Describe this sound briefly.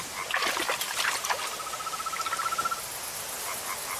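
Frogs croaking in a reed marsh: rhythmic pulsed calls throughout.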